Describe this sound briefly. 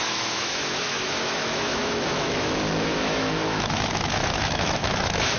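Supercharged V8 engines of front-engine dragsters running loud and rough through open exhaust headers.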